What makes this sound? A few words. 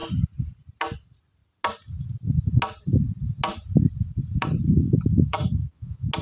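tool strikes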